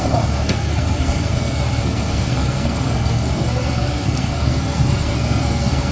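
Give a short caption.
Vehicle engines idling with a steady low hum.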